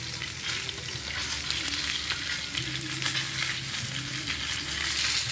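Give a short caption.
Whole chicken sizzling steadily on a hot metal tray over a wood fire, the fat spitting and crackling as it roasts.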